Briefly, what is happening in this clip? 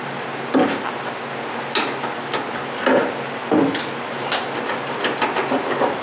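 A steering rack and pinion assembly being worked loose and shifted out of its mounts, giving several sharp, irregularly spaced metal clunks and knocks with some rubbing and scraping in between.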